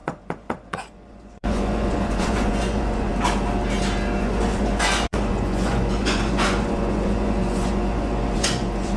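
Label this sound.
knife chopping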